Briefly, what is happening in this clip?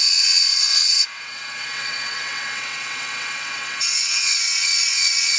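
Steel bowl gouge ground on the aluminium oxide wheel of a Vevor 8-inch variable-speed bench grinder.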